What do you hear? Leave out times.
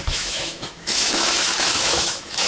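Tissue paper rustling and crinkling in a series of bursts as it is pulled back inside a cardboard shoebox, with the handling of the box lid.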